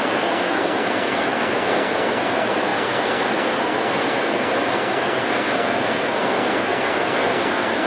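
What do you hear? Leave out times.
Muddy floodwater rushing downstream and pouring over a dam into churning water below, a steady rush of water with no breaks.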